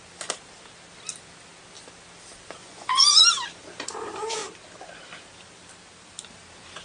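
A young kitten, about three and a half weeks old, mewing: one loud, high, wavering mew about three seconds in, followed by a softer, lower cry. A few faint taps come before it.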